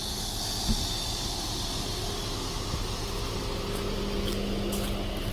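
Steady rushing hiss and low hum heard from inside a car, with one knock about a second in.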